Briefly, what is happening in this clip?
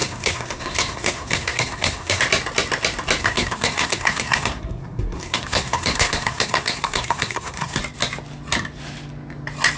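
A carrot being slid quickly back and forth across the blade of a handheld mandoline slicer (a Tupperware MandoChef), each stroke a sharp rasping click. The clicks come in four quick runs with short breaks between them.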